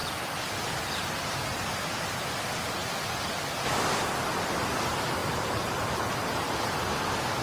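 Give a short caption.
Steady rushing noise of a heavy snowstorm, with wind and blowing snow heard through a window pane.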